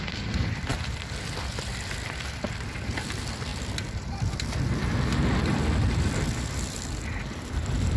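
Wind rumbling on the microphone, with scattered light clicks and ticks.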